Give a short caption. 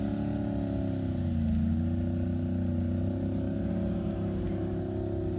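Vehicle engines revving hard and holding high revs under load while a stuck box truck is towed out of deep snow by strap.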